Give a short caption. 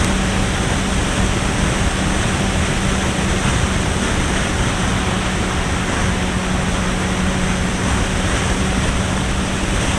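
Irvine 53 two-stroke glow engine of a Hangar 9 Pulse XT 40 model aeroplane running steadily in flight, heard through heavy wind noise on a wing-mounted camera.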